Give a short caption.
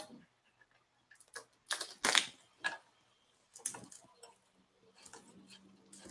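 Sparse light clicks and small knocks of metal as a bolt is screwed slowly into the frame of a Creality Ender 6 3D printer during assembly, taken carefully so it doesn't cross-thread.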